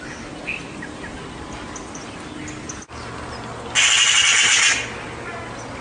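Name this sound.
corvid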